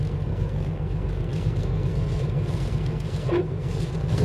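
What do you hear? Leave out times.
Car running and driving on a wet road, heard from inside the cabin: a steady engine and tyre noise.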